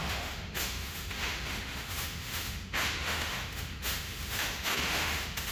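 Thin plastic shopping bags rustling and crinkling in short swishes at irregular intervals as they are tossed up and caught one-handed.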